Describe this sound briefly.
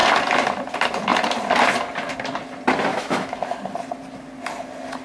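Paper and cardboard rustling and scraping as a cardboard mailer envelope is handled and opened, in short irregular bursts.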